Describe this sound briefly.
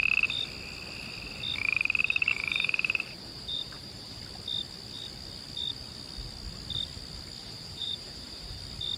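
Night chorus of crickets.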